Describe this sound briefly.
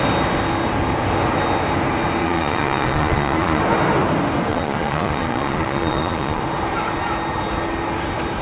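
Boeing 747-400's four General Electric CF6 turbofans spooling up to takeoff thrust: the roar comes in abruptly.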